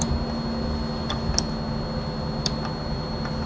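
A handful of faint, sparse clicks from a computer mouse and keyboard, spaced irregularly, over a low steady electrical hum.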